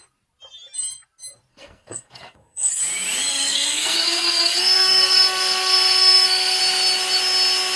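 A few light clicks, then a 70 mm electric ducted fan on a 3S battery spins up about two and a half seconds in, its whine rising in pitch and then holding steady at full throttle.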